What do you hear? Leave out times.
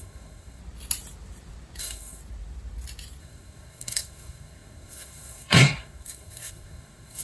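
Scattered small clicks and rustles of a comb and hands working the hair of a lace wig at the hairline, with a few sharper snaps.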